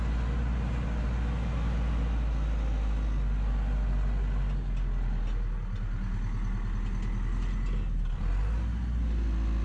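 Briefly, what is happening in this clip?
Zetor tractor's diesel engine running under load, heard from inside the cab, as a steady low drone.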